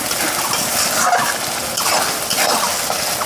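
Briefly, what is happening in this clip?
Onions, garlic paste, ginger paste and green chilies sizzling in hot oil in a metal kadai, with a metal spatula stirring and scraping against the pan in irregular strokes.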